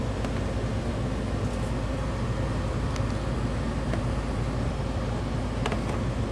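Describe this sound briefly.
Steady running hum and rush of a Rheem RGRM high-efficiency condensing gas furnace firing, its motors and air flow going evenly, with a few faint clicks.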